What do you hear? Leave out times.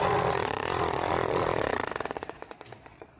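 Angle grinder cutting into a stone facade slab, loud with a wavering pitch as the disc bites.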